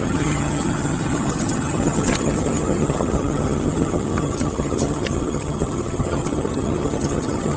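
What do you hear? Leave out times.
Honda motorcycle engine running under the rider, mixed with wind and road noise.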